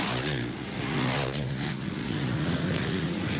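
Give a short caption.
Several motocross bikes revving hard as they ride past close by, one after another, on a dirt track. The engine pitch repeatedly climbs and drops as they accelerate and change gear.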